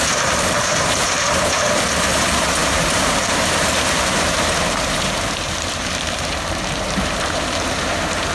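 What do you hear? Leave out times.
A truck's engine runs while a load of gravel pours out onto the ground.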